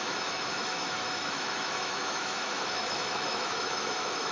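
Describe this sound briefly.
Drain-cleaning machine running steadily, a loud even hiss with a thin high whine, working through a kitchen sink drain pipe clogged with grease.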